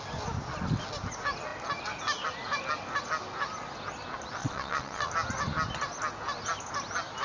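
Swans calling: newly hatched cygnets peeping over a rapid run of short calls, about three a second, that starts about one and a half seconds in.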